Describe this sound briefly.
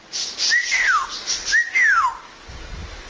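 African grey parrot whistling: a few short chirps and a brief voice-like call.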